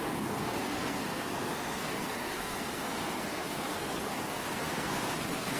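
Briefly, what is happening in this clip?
Ocean surf breaking and washing up a sandy beach.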